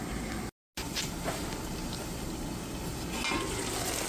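Low steady hiss of a covered pan simmering on the stove, broken by a short gap of silence near the start. About three and a half seconds in comes one sharp metallic clink as the stainless-steel lid is lifted off the pan.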